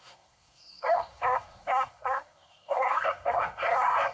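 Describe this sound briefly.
Hounds barking steadily on a rabbit's scent trail.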